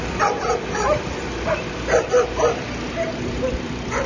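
A dog barking in short, sharp yips, two runs of about three barks each, over the steady low drone of the excavator and water-pump engines running.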